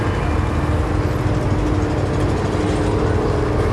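A motor or engine running steadily: a low rumble with a steady hum above it that holds through the whole stretch.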